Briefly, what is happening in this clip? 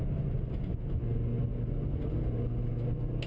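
Race car engine heard from inside the cockpit: held at steady revs.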